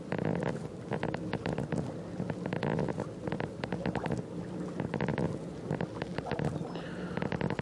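Water lapping and gurgling against the hull of a pedal-driven kayak under way, with clusters of small splashes and slaps about once a second.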